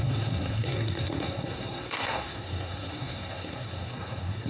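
Mutton and tomato-onion masala frying in a steel pot, a soft steady sizzle, with a brief louder hiss about two seconds in.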